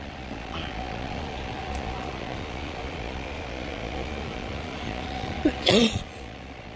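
Steady low indoor background hum, then a woman coughs about five and a half seconds in and again near the end.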